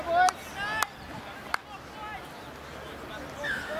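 Rugby players shouting short, high calls in the first second as the lineout sets up, then quieter field ambience with a single sharp click near the middle and another brief shout near the end.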